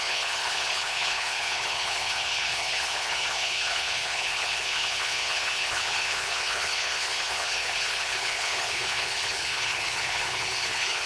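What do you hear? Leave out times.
Machine polisher running steadily as it polishes car window glass: a continuous whirring hiss with a faint high whine.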